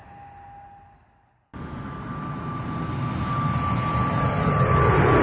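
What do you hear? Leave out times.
Jet airliner engines on landing approach.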